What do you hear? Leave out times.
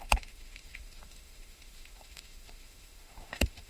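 Underwater sound through a submerged camera: water gurgling and sloshing with many scattered sharp clicks and crackles. Several louder bubbling surges come and go.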